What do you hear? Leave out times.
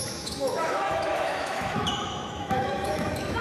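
A basketball bouncing on a gym floor during play, with scattered voices of players and onlookers ringing in the large hall.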